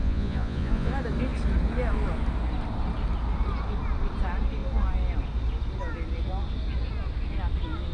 瑠公圳水源池, National Taiwan University - Bird sounds
Bird sounds, Ecological pool, In the university
Da’an District, Taipei City, Taiwan, February 2016